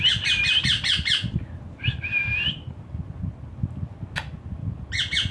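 Young green parakeet squawking in rapid, harsh, chattering calls: one bout of about a second and a half near the start, a shorter call in the middle, and another bout near the end. A single sharp click between the last two.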